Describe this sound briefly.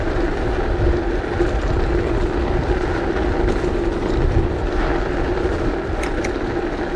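Bicycle rolling over cobblestones, heard from a handlebar-mounted camera: a steady rumble and rattle with a constant hum.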